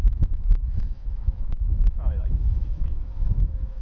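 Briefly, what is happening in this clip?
Wind buffeting the microphone: a loud, steady low rumble.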